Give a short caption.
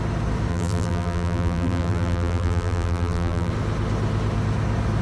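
Fishing boat's engine running steadily, a constant low drone, with a few faint clicks and knocks over it.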